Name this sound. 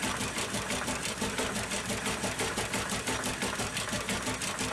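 tractor engine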